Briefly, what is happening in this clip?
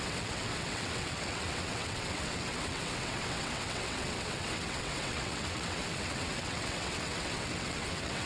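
Steady rushing wind noise from the airstream over a camera mounted outside on the wing of a Cessna 162 Skycatcher in flight, even and unbroken, covering any engine sound.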